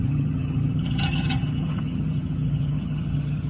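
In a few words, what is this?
engine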